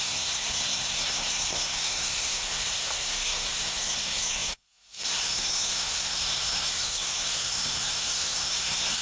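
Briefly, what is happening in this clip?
Chili-paste sauce simmering in a frying pan, a steady bubbling hiss.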